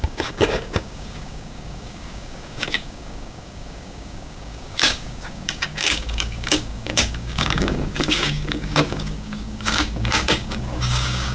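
Sharp plastic clicks from a CD jewel case: the disc snapped onto the tray's centre hub and the case lid clicked shut. Quiet handling at first, then a string of clicks starting a little before halfway, with a quick pair near the end.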